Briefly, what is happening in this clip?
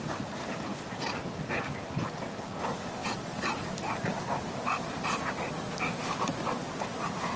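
Two flat-coated retrievers play-wrestling, giving faint, short dog noises again and again as they mouth and roll on each other.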